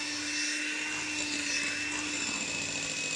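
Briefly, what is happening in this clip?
Small hand-held electric mixer running on high speed, its twin beaters whipping eggs and sugar in a glass bowl toward a foam. A steady motor whine that wavers slightly in pitch now and then.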